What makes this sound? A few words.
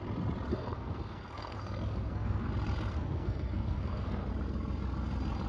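diesel locomotive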